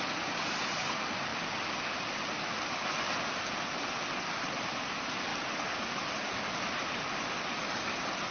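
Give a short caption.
Fast, shallow river rushing over stones in rapids.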